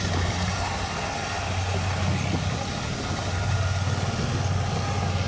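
Rice combine harvester's engine running at a steady, even drone as the machine works through a paddy, harvesting standing rice.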